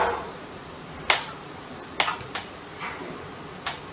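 A handful of sharp, separate clicks from a computer keyboard, about five spread irregularly, with a soft brief rustle just after the start.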